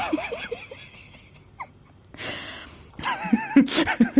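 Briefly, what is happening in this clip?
Repeated bouts of human laughter, each a quick run of ha-ha pulses, with short pauses between the bouts.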